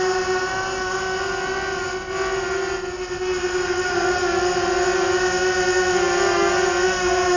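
Eachine EB185 racing quadcopter's brushless motors and propellers whining steadily in flight, the pitch wobbling slightly with the quad's twitchy hover corrections. The whine grows fainter about two and a half seconds in as the quad moves away, then louder again.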